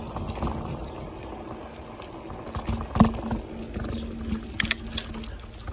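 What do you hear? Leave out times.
Bicycle rattling and clicking as it rolls over a cracked, patched tarmac road.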